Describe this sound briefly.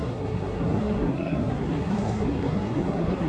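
Electric suburban train running, heard from inside the carriage: a steady rumble of wheels on rail and running gear.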